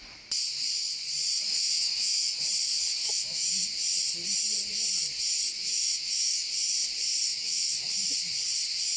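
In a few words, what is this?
cicada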